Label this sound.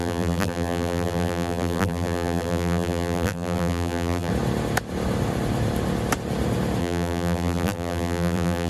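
axe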